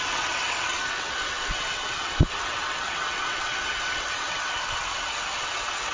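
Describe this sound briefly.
Small handheld hair dryer blowing steadily, with a faint high motor whine under the rush of air.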